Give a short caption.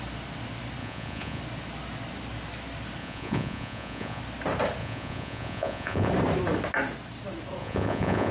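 Kitchen prep on a wooden cutting board.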